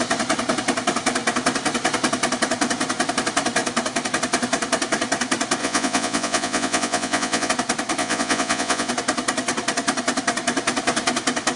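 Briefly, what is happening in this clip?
6 hp Advance steam traction engine working under load on a belt-driven dynamometer. Its exhaust chuffs up the stack in fast, even beats that hold steady throughout.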